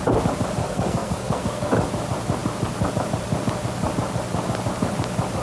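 Fishing boat's motor running, a steady rapid chugging of about five beats a second over a low hum. Two louder knocks stand out, about one second and one and a half seconds in.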